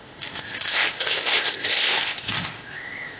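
Thin plastic packaging crinkling and rustling as small parts are unwrapped by hand. It comes in short bursts for about two seconds, starting about half a second in.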